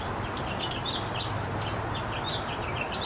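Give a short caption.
Steady rain falling with fine drip ticks.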